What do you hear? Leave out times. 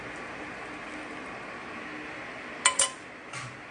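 A metal spoon clinks against a vessel as the tea is stirred.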